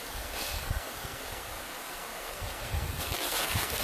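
Cloth rags and a pillowcase rustling against a woven plastic corn sack as they are stuffed into it, louder and more continuous for a stretch near the end.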